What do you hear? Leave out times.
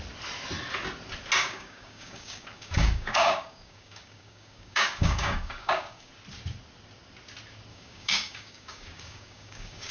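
A bathroom door being handled and shut.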